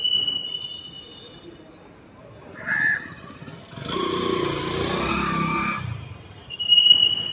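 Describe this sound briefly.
Birds calling at intervals: harsh crow caws and short high chirps and whistles.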